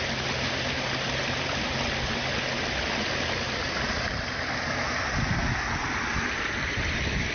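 Shallow storm runoff rushing and splashing over rocks and concrete in a steady, loud rush of water.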